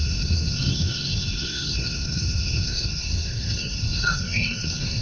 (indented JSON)
{
  "title": "Puerto Diablo, Vieques, Puerto Rico - Vieques Coqui Chirps",
  "date": "2013-03-10 19:32:00",
  "description": "Coqui chirps and other ambient noise behind our place on Vieques",
  "latitude": "18.16",
  "longitude": "-65.43",
  "timezone": "America/Puerto_Rico"
}